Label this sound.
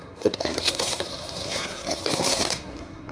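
shrink-wrap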